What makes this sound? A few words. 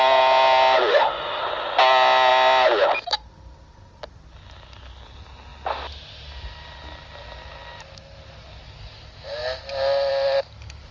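CB radio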